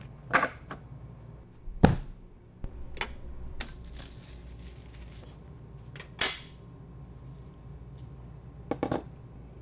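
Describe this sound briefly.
Scattered sharp clicks, taps and metallic knocks of hand work on a letterpress and its foil die.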